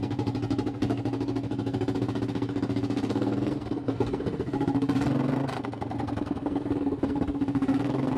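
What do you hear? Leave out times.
Single-cylinder four-stroke engine from a 1986 Honda TRX200SX ATV, fitted with a makeshift muffler, running loud and steady under way in a converted EZGO golf cart.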